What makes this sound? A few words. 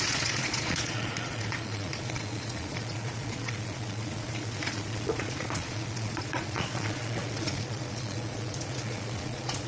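handling noise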